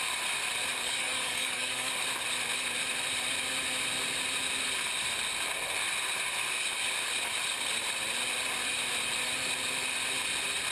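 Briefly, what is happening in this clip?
Open-class 500cc racing engine held at high revs during a dirt-track race, heard from the driver's seat. The engine note eases off and climbs again through the turns.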